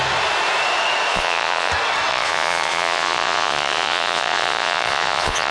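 Steady basketball-arena crowd noise, with a few short thuds of a basketball bouncing on the hardwood court.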